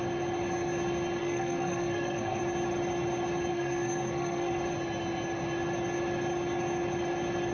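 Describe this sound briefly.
Vacuum cleaner running steadily: an even rush of air under a constant motor hum with a strong steady whine.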